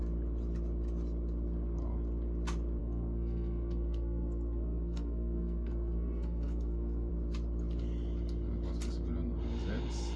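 Scattered light clicks and taps from the plastic arms and body of a small folding DJI drone being handled and unfolded, over a steady low hum.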